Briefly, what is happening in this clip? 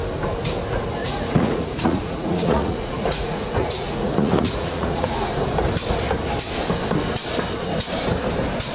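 GWR 4575 class small prairie tank locomotive 5542 working slowly.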